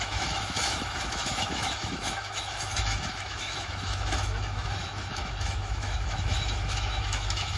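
Tractor engine running steadily under load as it works a dry field, with a low rumble underneath.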